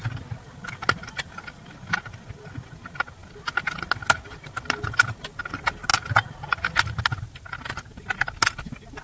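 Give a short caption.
Plastic 3D puzzle-ball pieces being pressed into place on the curved shell of a Ravensburger puzzle ball.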